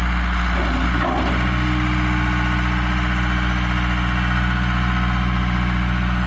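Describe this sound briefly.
John Deere 318D skid steer's diesel engine idling.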